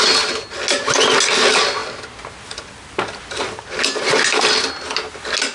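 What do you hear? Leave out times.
Honda GCV160 lawn mower engine cranked by its pull-start recoil rope, about five pulls in quick succession, each a whirring rush as the engine spins over without firing. There is no fuel and the spark plug is out for a spark test.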